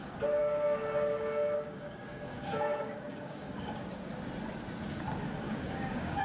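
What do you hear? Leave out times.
Manchester Metrolink Bombardier M5000 trams running on street track.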